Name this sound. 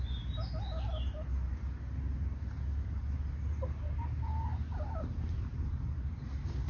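chicken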